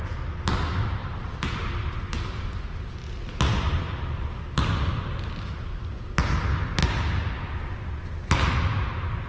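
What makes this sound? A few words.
basketball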